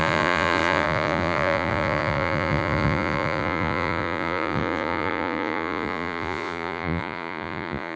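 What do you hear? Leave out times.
Sur-Ron X electric dirt bike's electric motor and drivetrain whining under way.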